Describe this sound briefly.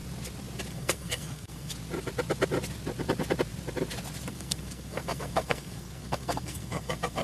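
Fibre-tip pen (Monami Plus Pen 3000) scratching on paper in quick runs of short strokes, as when hatching and drawing line detail, with brief pauses between runs.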